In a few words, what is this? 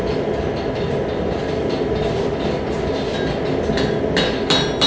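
forging hammer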